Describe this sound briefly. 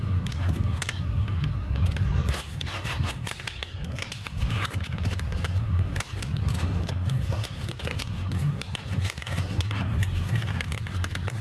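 A plastic spudger scraping and clicking around the edges of a MacBook Pro's aluminium top case, with small crackles as the adhesive-backed keyboard backlight sheet is pried loose, in irregular short strokes over a steady low hum.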